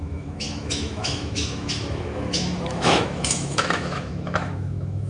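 Irregular sharp clicks and scrapes, several a second, from a satellite decoder's circuit board being handled and worked at while a tiny shorted surface-mount capacitor is picked off it.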